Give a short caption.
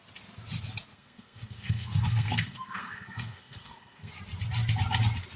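A kitchen knife cutting raw chicken breast meat away from the bone on a wooden chopping board: soft, muffled handling and cutting sounds in a few short bouts.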